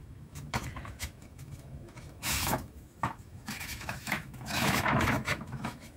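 A small paper envelope being opened and a letter pulled out: several short bursts of paper tearing and rustling, the loudest about two and a half seconds and five seconds in.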